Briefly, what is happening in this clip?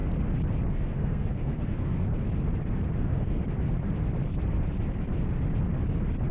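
Wind buffeting the microphone of a three-wheeled motorcycle at road speed, a loud, steady low rumble with the engine and tyre noise buried beneath it.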